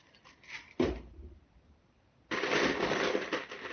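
Loose plastic LEGO pieces clattering in a plastic bin as a hand rummages through them, starting about two and a half seconds in. Before that, a few light clicks of bricks and one sharp click about a second in.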